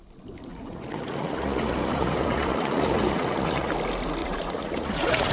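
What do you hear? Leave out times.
Small lake waves washing up onto a sand beach and drawing back. Two surges are heard.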